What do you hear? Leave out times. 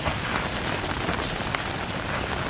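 Steady rain falling, an even hiss throughout.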